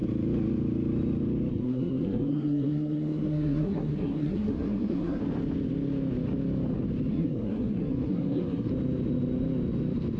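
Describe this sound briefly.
Benelli 600i motorcycle's inline-four engine running while ridden, its note rising and falling slowly with the revs.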